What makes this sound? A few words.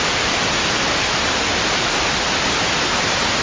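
static noise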